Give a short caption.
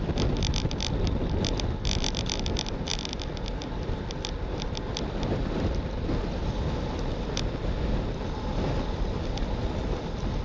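Wind buffeting the microphone of a bike-mounted camera on a road bike descending at around 50 km/h: a loud, steady rushing rumble with a constant crackle over it.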